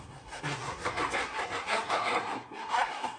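Chef's knife sawing back and forth through a whole aubergine on a plastic cutting board, a quick run of scraping strokes that stops near the end.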